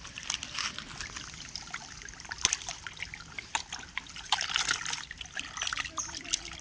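Catfish splashing and thrashing at the water's surface as they crowd in to feed, a continuous patter of small irregular splashes and slaps with one sharper slap about two and a half seconds in.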